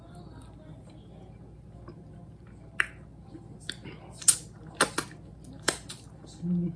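Close-up eating mouth sounds: wet lip smacks and sucking clicks as fingers are licked clean of sauce, a handful of sharp ones in the middle, then a short hummed "mm" near the end.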